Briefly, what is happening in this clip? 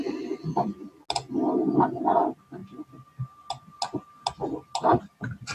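Computer mouse and keyboard clicks at low level.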